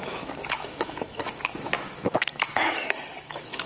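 Close-miked chewing of tender braised beef ribs with rice: irregular wet mouth smacks and clicks.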